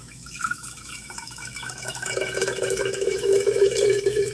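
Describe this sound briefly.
Fermented comfrey tea fertilizer running from a bucket's plastic spigot into a glass container.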